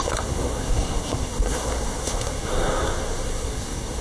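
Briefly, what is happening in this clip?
Handling noise from a handheld camera.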